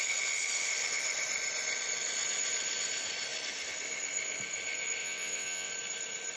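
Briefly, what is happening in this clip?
N scale Bachmann Dash 8-40CW model diesel locomotive running past under DCC with its sound decoder on: a diesel engine sound from its small speaker, mixed with the whir of the model rolling on the track.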